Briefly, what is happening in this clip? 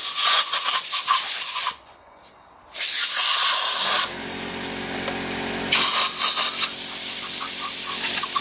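Compressed-air blow gun blowing out holes in three long hissing blasts.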